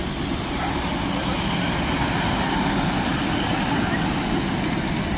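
Miniature railway train running past close by: the small locomotive and the riding cars rolling on the track with a steady mechanical running noise, a little louder in the middle as it passes.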